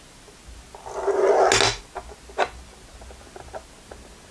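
A small 3D-printed plastic die sliding and scraping down a tilted board for nearly a second, ending in a sharp clack, with a lighter click a second later and a few faint ticks.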